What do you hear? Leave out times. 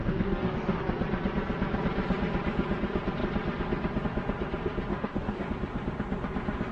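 Kaman K-MAX K-1200 helicopter in flight, its turboshaft-driven intermeshing twin rotors beating in a fast, steady rhythm.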